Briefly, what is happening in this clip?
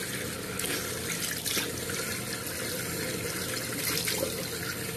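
Water running from a tap into a sink, with irregular splashes as hands scoop water onto the face to rinse off foaming facial cleanser.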